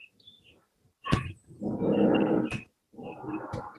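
A dog growling in two bouts of about a second each, with a few sharp clicks, faint through a participant's video-call microphone.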